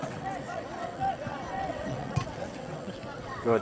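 Indistinct voices of players and spectators calling out across a soccer field, over a low background hum, with one louder shout near the end.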